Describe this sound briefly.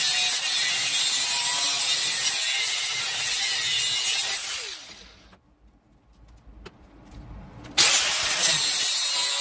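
Angle grinder with an abrasive cut-off wheel cutting through two bolted-together steel plates, a harsh steady hiss.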